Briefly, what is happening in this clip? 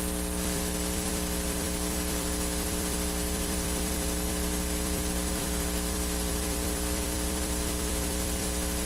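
Steady electrical mains hum with hiss, unchanging through the picture cuts: noise on the recording rather than the sound of the filleting machine.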